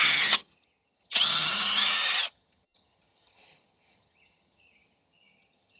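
Kobalt 24-volt brushless cordless driver driving a screw into a wooden board in two bursts of about a second each, with a short pause between. After the second burst only faint outdoor background remains.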